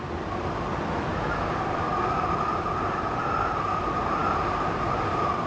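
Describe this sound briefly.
Steady outdoor city ambience.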